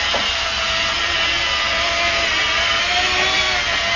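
Steady whir of a 1:14 scale RC semi-truck's drive motor and gearing as the truck drives along pulling a dump trailer, its whine wavering slightly in pitch.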